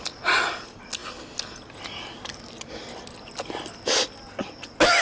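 Small scattered clicks and knocks, then near the end a man's loud, short vocal cry whose pitch rises and falls, in the manner of a wild, animal-like outburst.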